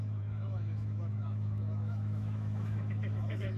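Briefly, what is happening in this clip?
Supercar engines at a launch strip. One car accelerates hard.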